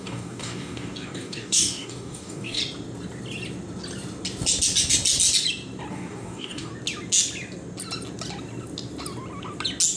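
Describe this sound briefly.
Caged budgerigars squawking and chirping in short sharp calls.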